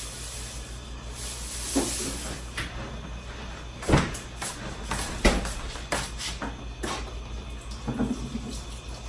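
Several scattered knocks and clunks of kitchen items being handled, the two loudest about three and a half and five seconds in, over a steady low hum.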